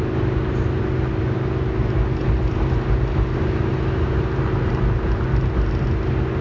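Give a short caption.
Car driving along: a steady rumble of engine and road noise.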